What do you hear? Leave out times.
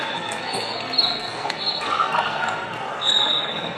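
Referee whistles echoing in a large hall.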